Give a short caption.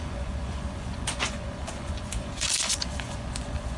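Bagged comic books being handled and swapped.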